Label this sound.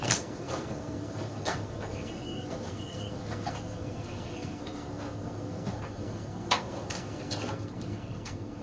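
fish slap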